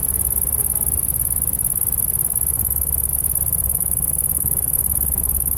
Chaumont-Gistoux, Belgique - Criquets
Criquets sing in the shoulder, impossible to see, but what a concert... It's the summer signal in our countrysides. At the end of the recording, especially one is very nervous !
Chaumont-Gistoux, Belgium, 15 August 2016